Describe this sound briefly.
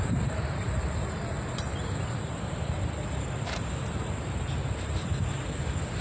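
Steady high-pitched insect chirring over a low rumble.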